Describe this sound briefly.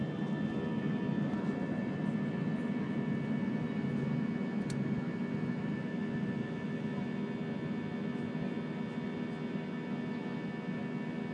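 Airbus A320 jet engines at takeoff thrust heard from inside the cabin over the wing: a steady loud rumble with several whining tones on top, through the takeoff roll and liftoff into the climb.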